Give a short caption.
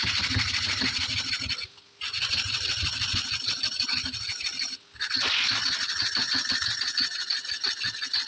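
A few light knocks of small metal parts on the bench.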